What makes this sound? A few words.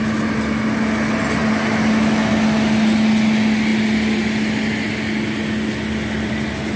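passenger train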